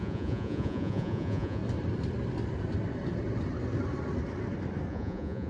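KAI intercity passenger coaches passing through on the rails: a steady rumble of wheels on track with a few faint clacks, easing slightly near the end as the last coach goes by.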